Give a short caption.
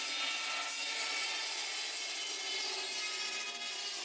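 Large circular saw blade cutting through a log, a steady loud cut with several high whining tones ringing from the blade.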